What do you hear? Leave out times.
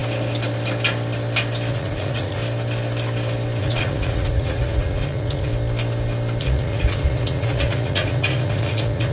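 Meltwater trickling and dripping from the drain outlet of a Panasonic WC09H3E3 heat pump's outdoor unit during its de-icing cycle, over the unit's steady low hum.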